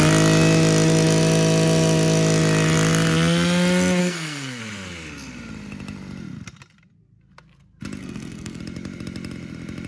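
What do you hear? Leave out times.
Echo 26cc two-stroke brush cutter engine running and being revved.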